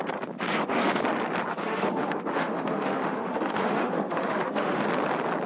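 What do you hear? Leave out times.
Wind gusting on the microphone: a loud rushing noise that swells and dips irregularly.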